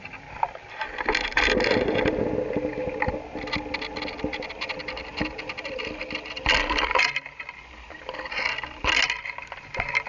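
Underwater sound picked up through a GoPro's waterproof housing on a fishing line: a muffled water rush with frequent clicks and knocks. The housing and line jostle and rub in louder bursts about one and a half seconds in, around six and a half seconds in and again near the end, with a low steady hum between the first two.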